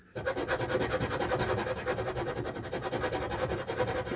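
Small hand file rasping back and forth in the edge of a round hole in a laminated cabinet panel, enlarging it to fit a 12 V socket. The strokes are rapid and even and begin after a brief pause at the start.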